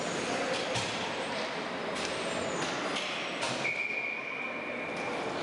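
Steady ice-rink arena noise, with hockey sticks and skates knocking on the ice several times in the first few seconds, and a steady high tone that holds for about a second and a half from about four seconds in.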